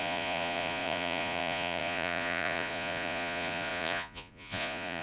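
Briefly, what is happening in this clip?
Handheld gas torch burning with a steady hiss while it heats a copper pipe joint for soldering.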